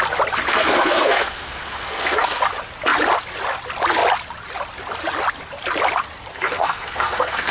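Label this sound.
water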